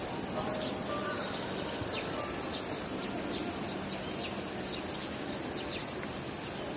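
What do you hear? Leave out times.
Steady high-pitched drone of an insect chorus, with brief high chirps scattered through it.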